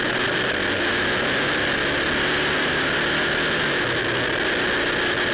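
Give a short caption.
Motorcycle engine running under way, loud wind noise on the microphone, with the engine note rising and falling several times as the revs change.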